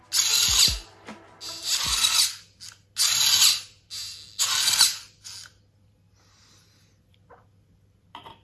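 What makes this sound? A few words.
servo motor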